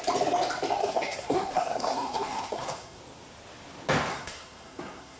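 Water poured from a plastic bottle into a glass beaker, splashing and gurgling for about three seconds. Then a single knock, followed by a few light clicks as multimeter probes are handled at the beaker.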